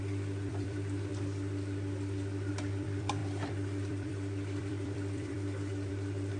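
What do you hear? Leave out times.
A kitchen utensil clinking and knocking against a stainless steel pot, about a dozen scattered strikes, over a steady low hum.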